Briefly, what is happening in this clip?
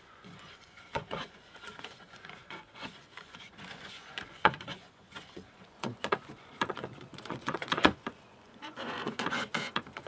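Close handling sounds of lime bast rope and a log rafter being worked by hand.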